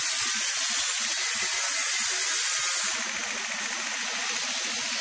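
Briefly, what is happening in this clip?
Compressed air hissing steadily from the robot's pneumatic hoses and valves.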